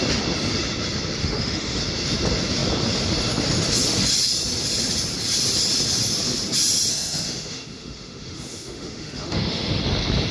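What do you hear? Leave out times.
Czech passenger train running slowly over curving track, with steady wheel and rail noise and clacking over rail joints and points.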